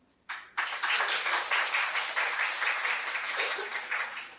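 An audience applauding: the clapping starts about half a second in, swells at once to a full round, and dies away near the end.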